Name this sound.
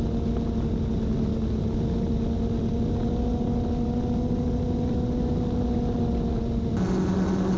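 drone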